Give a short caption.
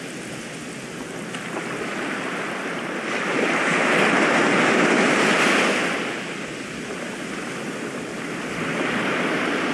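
Ocean surf.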